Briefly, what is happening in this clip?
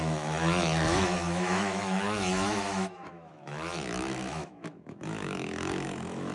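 Small motorcycle engine revving.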